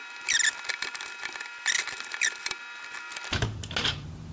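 Laptop display hinge squeaking as the screen is worked back and forth: a handful of short squeaks that bend up and down in pitch. About three seconds in, the sound gives way to a low hum with a few clicks.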